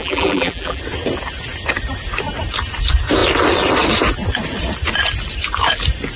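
A person eating with their mouth close to the microphone: chewing and smacking on a bite of meat, then a long slurp of noodles about three and a half seconds in.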